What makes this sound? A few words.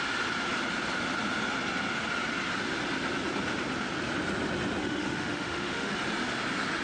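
train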